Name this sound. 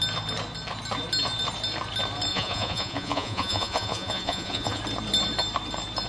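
horse hooves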